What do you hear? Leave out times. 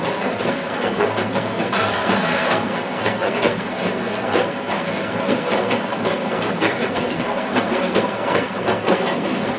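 Miele Automatic 416 front-loading washing machine tumbling its wash.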